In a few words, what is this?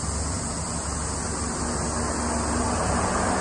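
ambient noise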